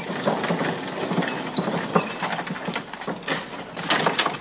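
Hoofbeats of a team of horses pulling a chariot: a run of irregular thuds and knocks.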